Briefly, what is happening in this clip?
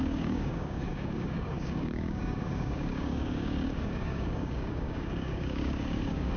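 450cc single-cylinder four-stroke dirt bike engine running under load.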